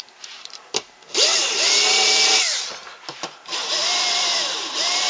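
Small electric motor of an HO-scale slot car whining under throttle. The pitch rises, holds for about a second and falls away, then comes up again about three and a half seconds in, dips briefly and settles into a steady whine.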